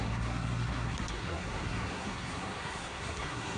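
Low, steady rumble of a vehicle's engine and tyres heard from inside the cab while driving on.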